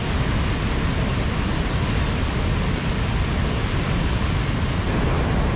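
Mountain river flowing over low rapids: a steady, even rushing of water.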